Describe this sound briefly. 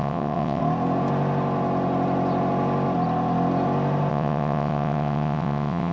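Honda Civic Type R FN2's 2.0-litre four-cylinder engine on a cold start at about −16 °C.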